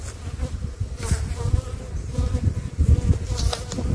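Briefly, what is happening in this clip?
Honeybees buzzing around an opened hive, a wavering hum of bees flying close past the microphone.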